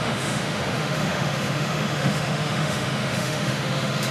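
Bus engine idling, a steady low hum heard from inside the cabin.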